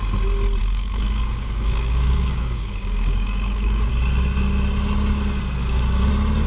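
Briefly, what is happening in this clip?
Crawler bulldozer's diesel engine running under load as the blade pushes soil and brush.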